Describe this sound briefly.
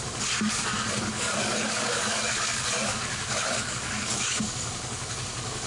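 An engine runs steadily.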